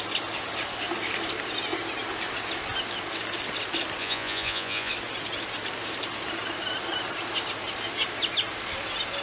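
Small birds chirping and twittering, many short calls scattered throughout, over a steady low outdoor background noise.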